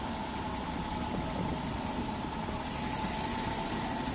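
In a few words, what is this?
backhoe loader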